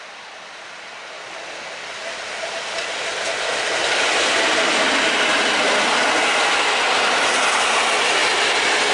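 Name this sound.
train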